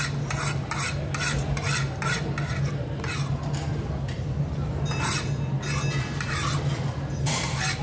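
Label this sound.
cutlery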